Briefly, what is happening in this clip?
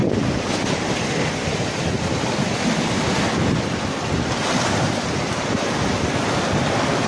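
Ocean surf breaking and washing over a breakwater and rocky shore.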